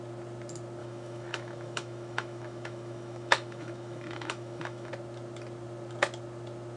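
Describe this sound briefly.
Occasional computer keyboard key presses and mouse clicks, sparse and irregular.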